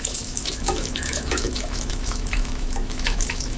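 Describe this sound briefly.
Live ice gobies wriggling wet in a metal mesh strainer: a steady, dense, splashy crackle with water dripping through the mesh.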